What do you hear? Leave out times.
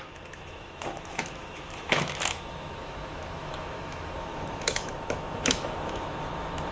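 Cured resin print being scraped off a resin 3D printer's build plate over a plastic tub: irregular scrapes, clicks and knocks.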